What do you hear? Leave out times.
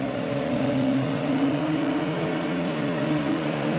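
Diesel pickup truck engines running hard under load while pulling a weight-transfer sled: a steady, loud engine drone whose pitch sags and recovers now and then.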